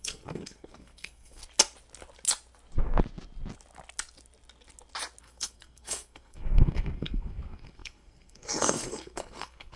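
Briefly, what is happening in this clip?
A person chewing and crunching chicken close to the microphone: many small sharp crunches and mouth clicks, with a few louder thumps now and then.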